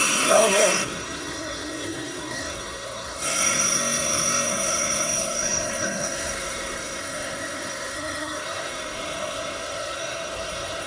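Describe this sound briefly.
Harig 618 hydraulic surface grinder running with a steady motor hum.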